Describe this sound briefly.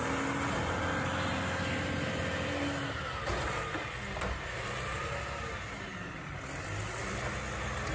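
Automated side-loader recycling truck working its hydraulic arm: the diesel engine revs up while the arm lifts, tips and lowers a wheeled recycling cart, with a whine that rises and falls.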